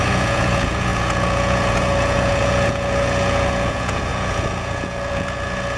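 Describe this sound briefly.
David Brown 990 Selectamatic tractor engine running steadily under load while pulling a mounted plough through the soil, its low drone swelling a little as the tractor comes closer.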